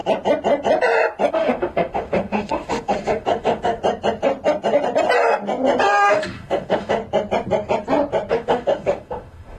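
Shamo-type gamefowl clucking in a fast, steady run of about four to five clucks a second, broken by two longer, louder calls about a second in and around six seconds in. The clucking fades out near the end.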